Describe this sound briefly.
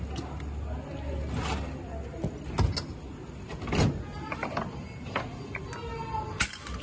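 Carbonated soda poured from a glass bottle into a steel pot, fizzing hard.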